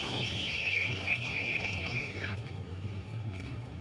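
Spinning reel giving a high, wavering whine while a hooked fish is brought in; it stops about two and a half seconds in.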